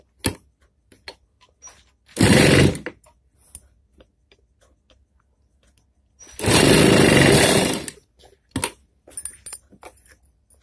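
Sewing machine stitching in two quick runs: a short one about two and a half seconds in and a longer one of about a second and a half a few seconds later. Light clicks and taps from handling the fabric and machine come in between.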